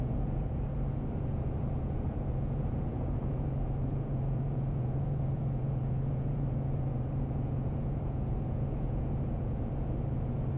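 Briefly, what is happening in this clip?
Robinson R44 Raven II helicopter in a hover, heard inside the cabin: its rotor and six-cylinder Lycoming piston engine run with a steady low hum and an even rushing noise.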